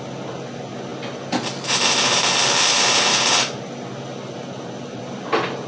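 A short weld on a steel panel: the welding arc gives one loud, dense hiss about two seconds long, starting and stopping abruptly. A sharp knock near the end.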